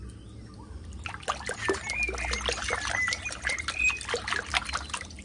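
Hand scrubbing a rubber toy in a basin of water: a run of quick splashes and sloshing, busiest through the middle and easing off near the end. A few faint high chirps sound behind it.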